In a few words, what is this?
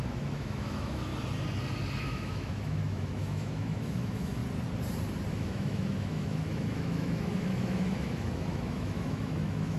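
road traffic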